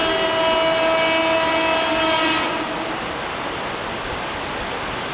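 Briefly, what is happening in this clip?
Seibu Railway electric commuter train pulling in alongside the platform with a steady rolling noise.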